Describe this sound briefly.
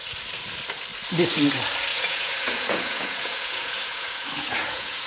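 Chopped tomatoes sizzling in hot ghee in a kadai, stirred with a wooden spatula.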